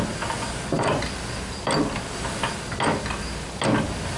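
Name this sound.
transmission gear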